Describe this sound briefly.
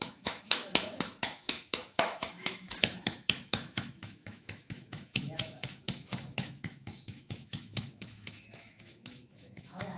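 Hands patting a ball of soft maize-flour dough flat on a damp cloth.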